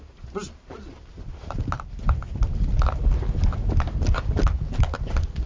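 Footsteps on a hard floor and the knocks and rubbing of a hand-held camera being carried, a quick, irregular run of clicks and thuds with a low rumble that builds from about one and a half seconds in.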